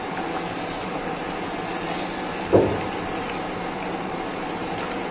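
Anchovy curry simmering in a clay pot, a steady low bubbling, with one soft plop about three seconds in as a fish is dropped into the thick gravy.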